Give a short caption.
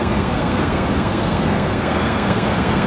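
Steady city traffic noise at a busy Manhattan intersection: a constant low wash of vehicles with no single sound standing out.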